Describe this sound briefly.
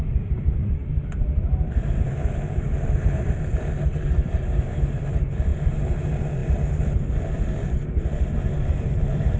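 Scroll saw running with a steady low hum.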